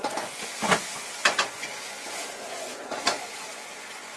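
Food sizzling in a wok over a high gas flame while it is stir-fried, a metal ladle clanking sharply against the wok four times.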